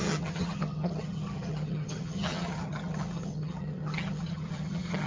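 Soft chewing and mouth sounds of someone eating fufu and steak, over a steady low hum.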